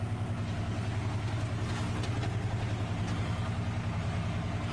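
A 1978 GMC four-wheel-drive pickup's engine running at low, steady revs, heard from inside the cab.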